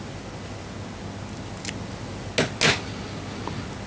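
Fine fly-tying scissors snipping twice in quick succession, trimming the waste ends of the bronze mallard wing fibres. The two sharp snips come a little past halfway, a quarter of a second apart.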